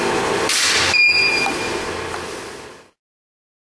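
Studio flash firing with a short burst of noise, followed about half a second later by a high ready beep as the strobe recharges, over a low room hum. The sound fades out to silence about three seconds in.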